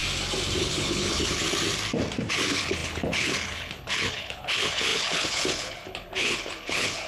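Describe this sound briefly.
Remote-control toy tarantula's small motor and gearbox whirring as it walks, with its legs ticking and scraping on a laminate floor.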